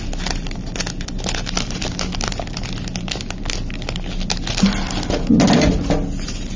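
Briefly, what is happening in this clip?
Small plastic bag of diamond painting drills crinkling as it is handled, with many irregular small clicks and crackles.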